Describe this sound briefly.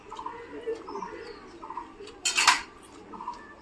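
Steel plates and a serving spoon clinking as people eat rice and curry by hand.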